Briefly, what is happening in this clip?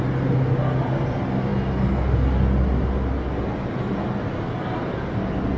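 Steady low rumble and hum of a Delhi Metro train standing at an underground platform, its onboard equipment running.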